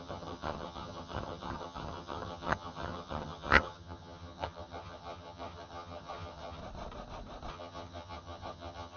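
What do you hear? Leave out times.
Hard coconut shell being struck repeatedly to crack it open, about ten sharp knocks at uneven intervals. Later comes a steady scratchy rasp with fast fine ticking.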